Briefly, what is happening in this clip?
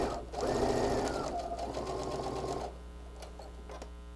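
Brother sewing machine stitching a straight seam in three short runs with brief pauses, the last run slower and lower in pitch, ending in a back stitch to lock the seam.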